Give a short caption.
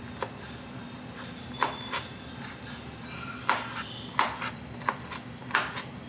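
Kitchen knife cutting through pineapple onto a cutting board: irregular sharp knocks of the blade on the board, some in quick pairs, over a low steady hum.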